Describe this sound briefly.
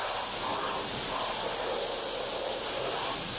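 Pressure washer jet hissing steadily as it blasts the lawn mower's deck, wheels and caster wheels, its tone changing now and then.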